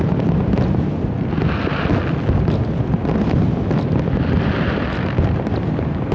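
Aerial fireworks shells bursting in quick succession, a continuous booming rumble with sharp pops. Swells of crackling hiss come about one and a half and four and a half seconds in.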